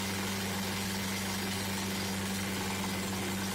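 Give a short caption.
Truck-mounted DTH drilling rig running under load while drilling, its diesel engine and air compressor giving a loud, steady drone over a dense rushing noise.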